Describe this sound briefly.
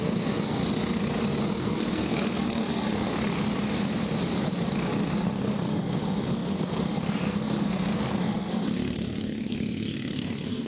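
Racing karts' engines running at high revs as a pack of karts laps the circuit, their pitch rising and falling as they accelerate and pass.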